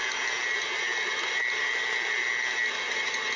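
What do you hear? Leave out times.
KitchenAid stand mixer running steadily with its dough hook kneading bread dough, a constant motor hum with a high whine.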